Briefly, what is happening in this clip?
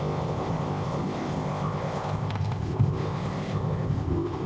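A purestock dirt-track race car's engine, heard from inside the cockpit while racing: a loud, steady engine note whose pitch eases off and climbs again in a few places as the throttle is lifted and reapplied.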